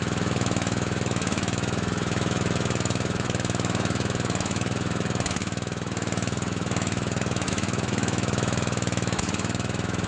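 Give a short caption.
Ride-on lawn mower engine starting straight away.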